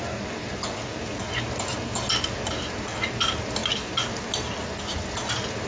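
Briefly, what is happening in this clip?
Oil sizzling in a frying pan with sautéed onion, garlic and chili.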